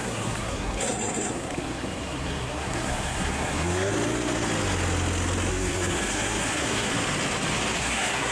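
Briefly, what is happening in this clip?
Road traffic: cars driving over a railway level crossing one after another, each one's engine and tyre noise swelling and fading as it passes.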